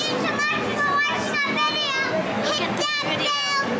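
Young children's high-pitched voices shouting and squealing in short, excited bursts.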